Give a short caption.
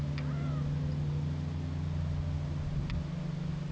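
A steady low motor hum runs throughout.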